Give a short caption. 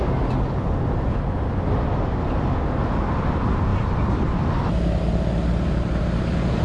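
Road noise from a moving vehicle: steady engine and tyre rumble with other traffic on the road.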